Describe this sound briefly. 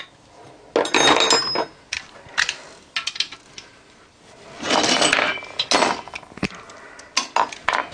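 Socket ratchet clicking in five or so bursts of rapid clicks.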